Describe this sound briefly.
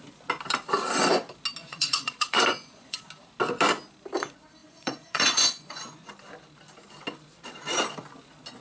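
Light metallic clicks and clinks of aluminium extrusion pieces being handled and a hex driver working the bracket screws.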